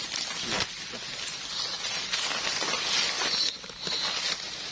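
Rustling and crackling of dry grass and undergrowth, with handling noise, as a wire-mesh trap is moved about in the brush.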